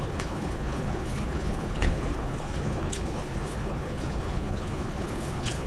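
Close-up eating sounds: chewing of fried chicken, with a few sharp mouth clicks scattered through, over a steady low hiss.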